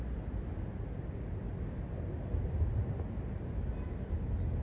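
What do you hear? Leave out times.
Commuter train running, a steady low rumble that grows slowly louder.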